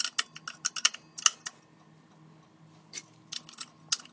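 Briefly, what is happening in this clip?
Handling noise on a Makita LS1018L sliding compound mitre saw: scattered small clicks and taps of plastic and metal parts, with a few longer scraping rustles as the corrugated dust extraction hose is fitted. A faint steady hum sits underneath.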